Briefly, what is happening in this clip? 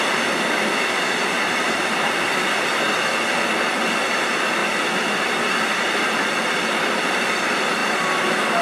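Empty car-carrier freight wagons rolling past at speed: a steady rumble and rattle of wheels on rail.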